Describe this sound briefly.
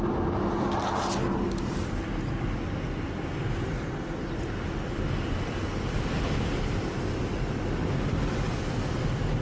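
Steady road and engine noise heard inside a moving car's cabin.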